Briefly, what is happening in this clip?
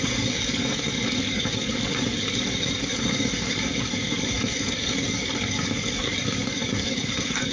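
Omelette eggs sizzling and bubbling softly in a hot skillet, steady, with a few faint ticks.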